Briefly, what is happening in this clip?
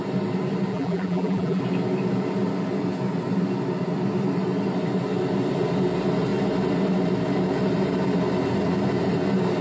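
A steady droning rumble with a low hum running under it, unbroken and even in level.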